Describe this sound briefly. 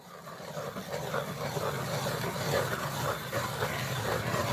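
Hand-cranked ice auger drilling into lake ice.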